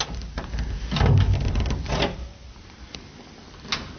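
Footsteps of sneakers on a bare concrete floor: a few separate, uneven steps, the heaviest a dull thud about a second in.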